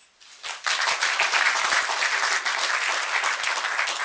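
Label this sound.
audience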